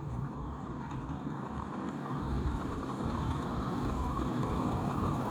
Soundscapes > Urban
voice 14-11-2025 3 car
Car, CarInTampere, vehicle